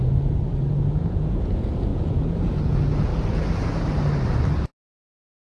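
Sea surf washing over coastal rocks with wind buffeting the microphone, under a low steady drone. The sound cuts off abruptly about four and a half seconds in.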